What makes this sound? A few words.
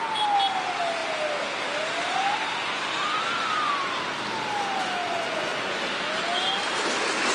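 siren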